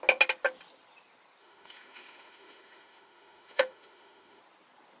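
Light, sharp knocks of wooden chair parts being handled: a quick run of four or five clicks, then a single click about three seconds later.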